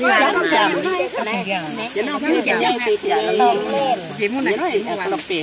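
Several women talking and chatting over one another, with a steady high-pitched insect drone behind the voices.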